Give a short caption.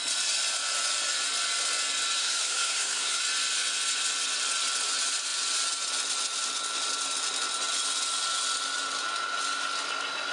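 A vertical colloid-mill peanut grinder running steadily as it grinds peanuts into peanut butter: a continuous electric-motor and mill drone with a constant high whine.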